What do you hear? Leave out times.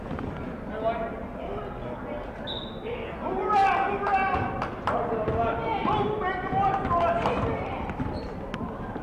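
Basketball being dribbled on a hardwood gym floor during play, with voices shouting and talking throughout, echoing in the large gym.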